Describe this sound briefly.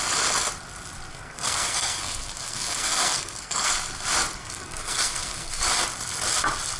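Crumpled sheet of fairly thick plastic wrapping, loaded with paint, crinkling as it is pressed and dabbed again and again onto a painted canvas, in a string of irregular crackly bursts.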